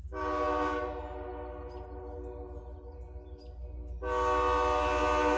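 Diesel locomotive air horn sounding two blasts for a grade crossing: a short one about half a second in and a longer one about four seconds in. A steady low rumble runs underneath.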